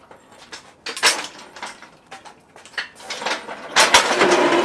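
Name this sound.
engine hoist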